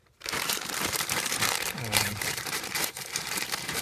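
Loud, close crinkling and rustling of something being handled, starting abruptly about half a second in and going on without a break.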